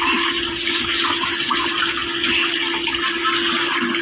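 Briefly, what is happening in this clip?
Water pouring from a plastic pipe into a shallow concrete tank, a steady splashing rush, with a steady hum underneath.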